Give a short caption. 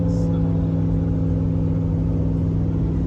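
Cammed small-block V8 of a 1986 Camaro IROC-Z, heard from inside the car as it pulls away and accelerates.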